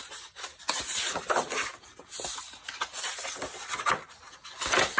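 Paper pages of a planner notebook being turned by hand: soft, irregular rustles and swishes, the loudest one near the end.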